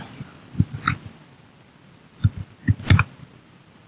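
Computer keyboard keystrokes as a password is typed: a few faint, separate clicks at uneven intervals, the loudest a little after three seconds in.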